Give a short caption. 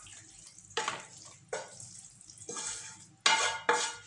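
A wooden spatula knocking and scraping against a frying pan and a ceramic bowl as a cooked spinach mixture is emptied from the pan.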